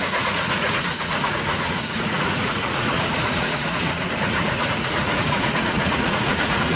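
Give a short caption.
Narrow-gauge steam locomotive working as the mid-train helper on a 4 percent grade.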